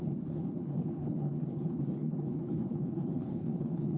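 Airliner cabin noise in flight, heard from inside the cabin: a steady low drone of engines and rushing air.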